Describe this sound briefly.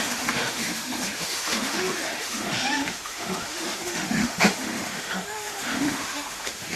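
Several pigs grunting repeatedly as they crowd around water being poured into their pen, with the water splashing from a watering can.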